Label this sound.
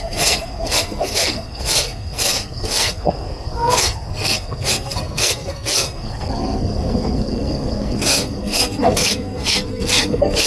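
broom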